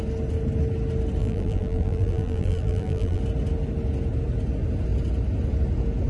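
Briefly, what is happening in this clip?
Airliner engines at takeoff power heard from inside the cabin with the wheels rolling over the runway: a loud, steady, deep rumble.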